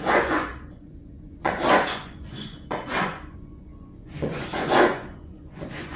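A knife slicing through an orange on a wooden board: four short rasping cuts, one about every second and a half, each ending with a knock of the blade on the wood.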